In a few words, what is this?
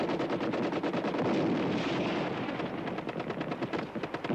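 gunfire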